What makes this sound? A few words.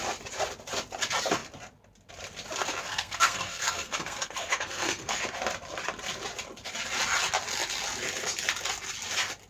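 balloon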